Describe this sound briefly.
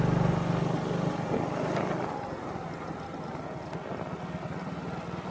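Small motorbike engine running as it is ridden along a road, with road and wind noise.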